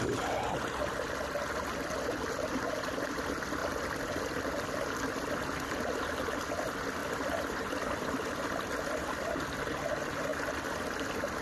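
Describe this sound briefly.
Running water trickling and gurgling steadily.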